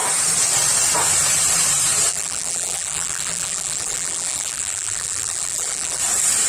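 Mutton pieces in spice masala sizzling steadily in oil in a metal kadai while being stirred with a spatula, being slow-fried (kosha) with a little water. A few short sharp knocks of the spatula against the pan are heard.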